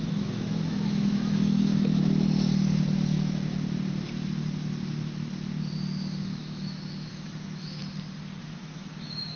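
Engine drone of a passing motor vehicle, growing louder about one to two seconds in and then slowly fading, with a few faint high chirps over it.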